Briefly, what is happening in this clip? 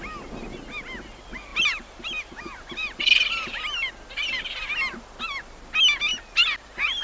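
A flock of birds calling.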